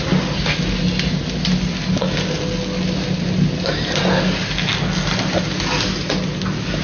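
Whole lamb sizzling on a hot grill grate over embers, with scattered sharp pops as fat spits. A steady low hum runs underneath.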